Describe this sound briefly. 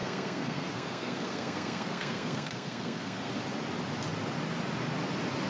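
City road traffic heard from a moving bicycle: a steady wash of car and engine noise.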